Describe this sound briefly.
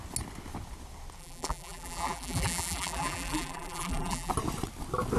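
A hiker's footsteps on rock and his handling of a backpack and folding foam sit pad: scattered knocks, low thumps and rustling.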